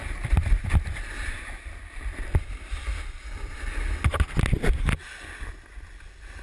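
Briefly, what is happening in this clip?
Snowboard sliding and scraping over snow through a run of turns, a steady hiss with louder scrapes.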